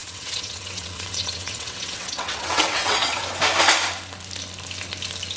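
Whole shallots, garlic, ginger and green chilies sizzling in hot oil in a stainless steel pot while a steel spoon stirs them, sautéed almost to the right stage. The stirring and sizzle get louder around two and a half to three and a half seconds in.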